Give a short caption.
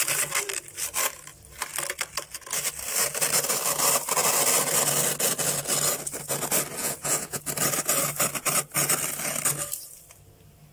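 Metal scraper blade scraping frost buildup off a freezer's inside wall, a run of scratchy, crunching strokes through the ice.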